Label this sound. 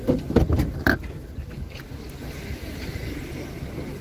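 car trunk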